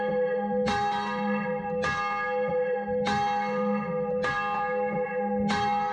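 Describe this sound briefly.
A ring of six church bells, tenor 9 cwt in A♭, rung full circle on wheels and heard close up inside the bell chamber. Strikes follow one another at an even, steady pace, each ringing on into the next so the tones overlap.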